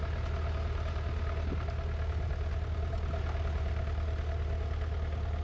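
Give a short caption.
The 2.5-litre four-cylinder diesel engine of a 1969 McCormick 434 tractor running at an even, steady speed, with a deep low-pitched hum.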